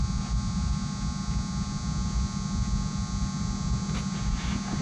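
Steady electrical hum, with a few faint snips of pinking shears cutting lightweight aircraft fabric about four seconds in.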